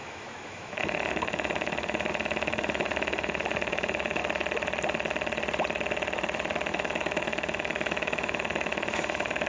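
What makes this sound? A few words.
water pump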